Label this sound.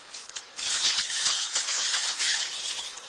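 knife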